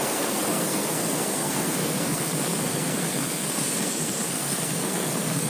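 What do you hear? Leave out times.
Steady rush of freefall wind over a wingsuit skydiver's helmet-camera microphone.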